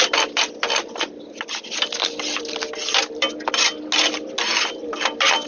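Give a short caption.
Metal shovel scraping and clattering into a pile of broken wood, sheet metal and yard debris, loose pieces rattling and clinking in quick irregular strikes.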